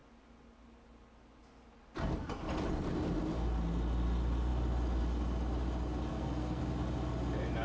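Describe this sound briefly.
A Kubota V3800 four-cylinder diesel driving a generator starts after a quiet glow-plug preheat.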